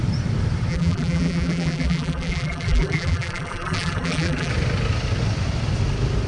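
Yamaha NMAX scooter riding slowly through traffic: a steady low rumble of engine and wind on the camera microphone, with faint traffic around it.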